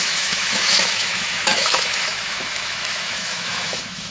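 Spiced pieces of goat meat sizzling as they fry in a steel kadai, with a spatula scraping and knocking against the pan a few times as they are stirred.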